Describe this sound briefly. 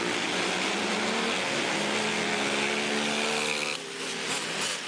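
Racing ATV engines revving hard, their pitch rising and falling again and again as the quads accelerate and back off around the dirt track, with a few brief dips in loudness.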